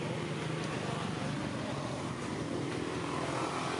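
A motor engine running steadily with a low drone.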